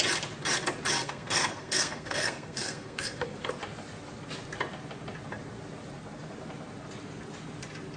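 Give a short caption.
Socket ratchet wrench clicking in runs as half-inch bolts are backed out of a snowblower's tracked drive frame.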